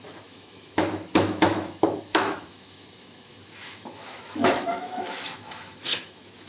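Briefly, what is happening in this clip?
Hand tools working a sheet of sunmica laminate: bursts of scraping and rubbing strokes with occasional sharp knocks, in irregular spells with quieter gaps between.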